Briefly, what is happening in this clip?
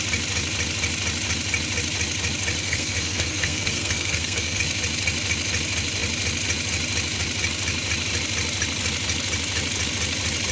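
Hino H07C inline-six diesel engine running out of its truck, idling steadily with a fast knocking beat and its fan turning.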